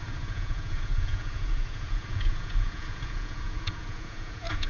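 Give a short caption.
Motorcycle running while riding, its engine under a heavy, uneven wind rumble on the bike-mounted camera's microphone.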